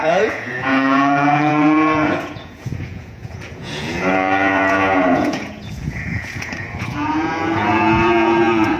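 Young cattle mooing: three long, drawn-out calls about three seconds apart, each lasting one and a half to two seconds.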